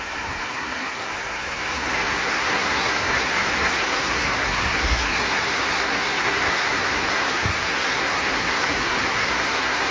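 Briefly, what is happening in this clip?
Steady rushing noise.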